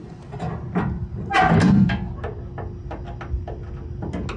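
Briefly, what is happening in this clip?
Scattered light clicks and several louder knocks of hands and small self-tapping screws working against the sheet-metal roll pan where it meets the truck's body panel.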